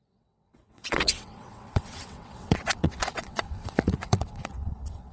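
Handling noise on a handheld phone's microphone: irregular knocks and rustles over a steady outdoor background, starting about a second in.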